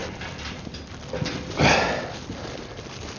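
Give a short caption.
Rustling and crackling of a plastic glove and a feed sack against straw bedding as hands work at a lambing ewe.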